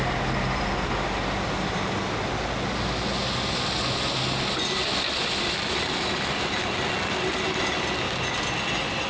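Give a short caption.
Synchrotrain prototype, a minivan on rail guide gear, running along a track.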